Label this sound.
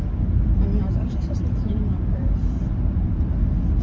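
car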